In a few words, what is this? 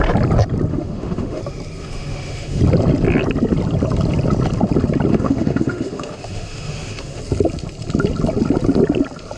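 scuba bubbles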